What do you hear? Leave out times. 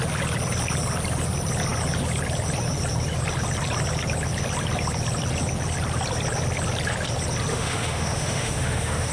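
Shallow field-canal stream flowing and trickling steadily.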